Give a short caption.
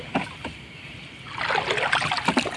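Sardine net being hauled by hand over the side of a small boat: water streaming and dripping off the mesh, with irregular splashes and small knocks against the hull.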